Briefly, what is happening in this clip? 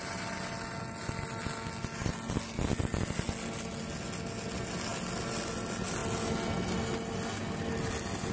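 Fronius MIG/MAG torch on a TPS 500i power source welding heavy steel plate at about 280 A and 27 V, 1.2 mm wire under argon–CO2 shielding gas: a steady spray-arc hiss.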